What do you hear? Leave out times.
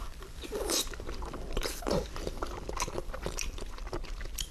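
Biting into and chewing soft, sausage-shaped jelly sweets, heard close on a clip-on microphone: an irregular run of short, sharp mouth clicks.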